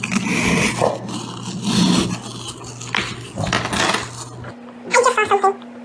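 A screwdriver scraping and chipping at a plaster dig block, with a single sharp click about three seconds in.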